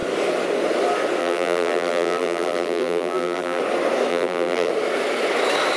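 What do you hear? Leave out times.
Western Star roll-off truck running its diesel engine and hydraulic hoist to pull a loaded roll-off dumpster up onto its tilted bed: a steady mechanical rumble.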